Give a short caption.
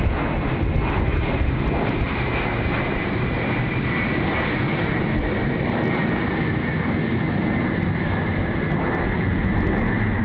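Ilyushin Il-76 four-engine turbofan jet flying overhead: steady jet engine noise with a high whine that slowly falls in pitch.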